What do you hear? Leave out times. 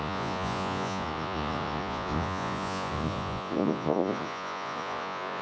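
Steady noise of wind and sea at a common guillemot breeding ledge.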